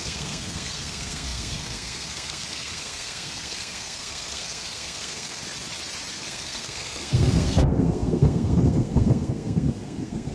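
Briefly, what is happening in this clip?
Heavy rain pouring down and running off a roof edge.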